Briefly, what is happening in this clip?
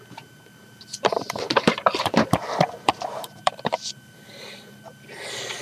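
Handling noise of small plastic LEGO pieces.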